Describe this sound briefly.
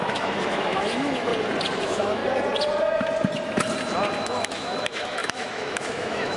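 Sabre fencers' footwork thudding on the piste during an exchange, with sharp clicks clustering late on as the action closes.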